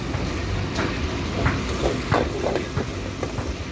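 Minced garlic sizzling in oil in a steel wok over the steady rush of a gas burner, with a metal ladle scraping and clinking against the wok a few times in the middle.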